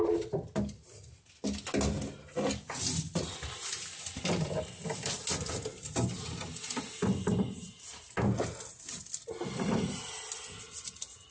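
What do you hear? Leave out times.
Handling noise from orange NM electrical cable being pulled and worked into a breaker panel: irregular rustling with scattered clicks and knocks.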